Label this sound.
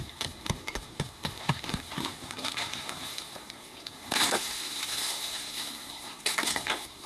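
shovel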